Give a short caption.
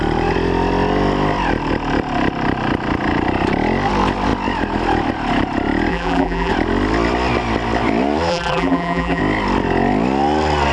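Trials motorcycle engine running close up under the rider's throttle, revving and falling back in repeated blips as it picks along a snowy section.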